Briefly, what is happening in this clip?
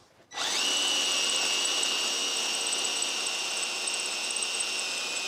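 Power drill boring a pre-drilled hole through thick steel.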